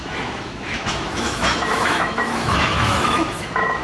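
Gym weight equipment knocking: a few light metal clinks, then a dull thump a little under three seconds in.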